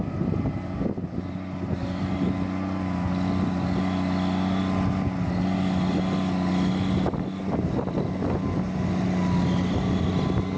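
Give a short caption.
A 285-horsepower Case IH tractor engine running under load as it pulls a Simba Solo 300 disc harrow through ploughed soil.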